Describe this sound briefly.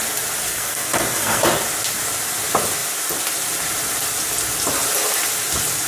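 Carrots and onions sizzling in oil in a frying pan, with a steady hiss throughout.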